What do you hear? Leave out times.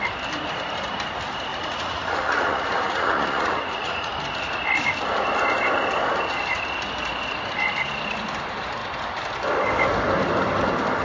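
Large-scale model train rolling along its layout track.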